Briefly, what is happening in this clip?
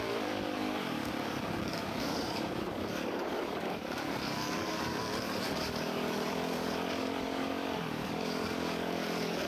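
Dirt bike engine running while riding a dirt trail, its pitch rising and falling over and over as the throttle opens and closes.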